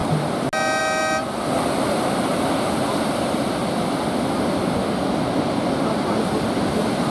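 Steady rush of breaking surf, with a short horn blast of under a second about a second in.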